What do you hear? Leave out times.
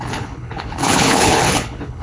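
Wrapping paper being torn and crinkled by hand as a gift is unwrapped, in a few short rustling bursts.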